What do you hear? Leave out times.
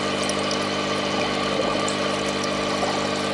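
Aquarium water trickling and bubbling over a steady hum of running tank equipment, with a few sharp little pops scattered through.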